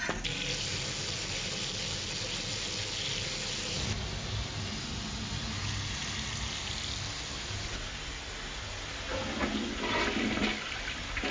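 Water running from household fixtures opened to drain the pipes after the supply was shut off: a steady rushing from a bathtub spout, which drops a step about four seconds in to a bathroom sink tap running into the basin, then a toilet flushing with a gurgling swirl near the end.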